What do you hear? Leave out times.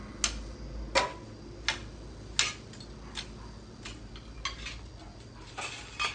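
Scrap metal clinking and knocking as yard debris is worked over with a long-handled tool.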